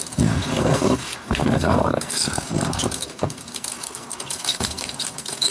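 Low, mumbled speech in a few short phrases, over many small, quick clicks and taps. The clicks come in irregular runs, like fingertips or nails handling small hard objects.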